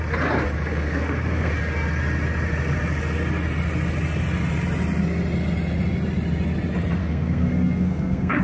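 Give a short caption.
Tracked excavator's diesel engine running steadily at a low drone.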